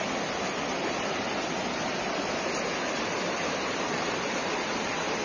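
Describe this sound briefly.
Shallow rocky stream rushing and splashing steadily over stones and small rapids, with a steady high-pitched hiss above it.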